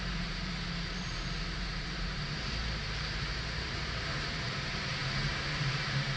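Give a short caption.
Steady low hum of a car driving in city traffic, from engine and tyres.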